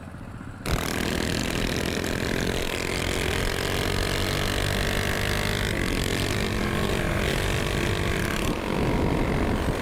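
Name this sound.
mini bike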